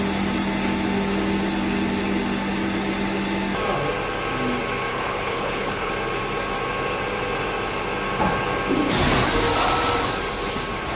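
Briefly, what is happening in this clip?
A starch tableware forming press runs its hydraulic power unit with a steady machine hum and a constant tone.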